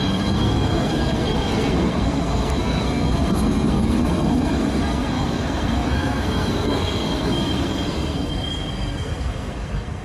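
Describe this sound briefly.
Alstom Citadis 302 tram passing close by on street track: a steady low running rumble with a faint high whine.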